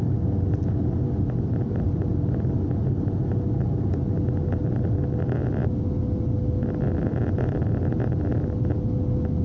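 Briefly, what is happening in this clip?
Airliner cabin noise at a window seat on approach: a steady rumble of the jet engines and airflow, with a constant hum tone through it and a higher hiss that swells and fades a few times.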